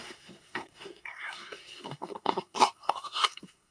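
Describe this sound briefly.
Rummaging and handling small objects.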